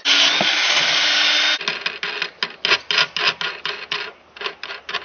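Cordless drill running for about a second and a half, boring a bolt hole into the wooden gate post, followed by a quick run of rasping strokes on wood, about four a second.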